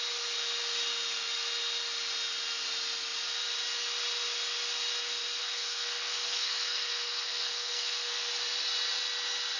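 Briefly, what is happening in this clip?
Corded electric drill spinning a foam polishing pad against a plastic headlight lens, buffing it with rubbing compound.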